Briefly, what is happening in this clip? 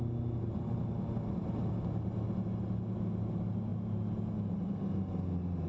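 Motorcycle engine running under way, its pitch falling and rising several times as the throttle is rolled off and opened through a series of bends.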